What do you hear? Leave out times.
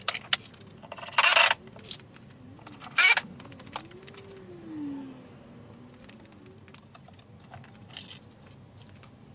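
Metal bar clamps rattling and clicking as they are slid into place and tightened on timber beams.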